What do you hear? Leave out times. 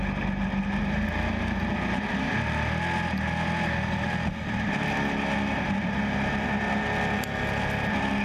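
Pro stock dirt-track race car's engine heard from an onboard camera, running loud at racing speed. Its revs rise and fall repeatedly.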